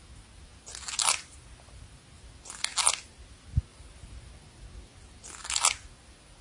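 An Indian ringneck parakeet grinding its beak: three short, faint scrapes a couple of seconds apart. Beak grinding is a sign of a relaxed, sleepy bird. A soft low thump comes between the second and third scrapes.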